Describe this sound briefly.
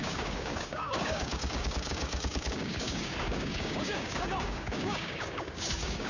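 Dense gunfire in a firefight: many pistol and rifle shots going off rapidly and overlapping.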